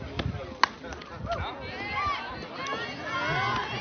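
A softball bat striking a pitched ball once with a sharp crack, followed by spectators and players shouting.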